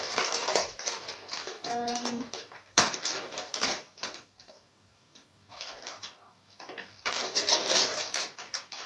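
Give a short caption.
Crinkly foil-lined plastic packaging being torn open and crumpled by hand, coming in bursts of dense crackling.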